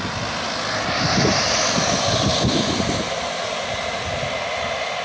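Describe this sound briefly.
Road traffic passing on a hill road.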